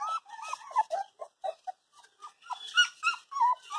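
Young puppies whimpering and squealing in a quick run of short, high calls, several a second, each bending in pitch.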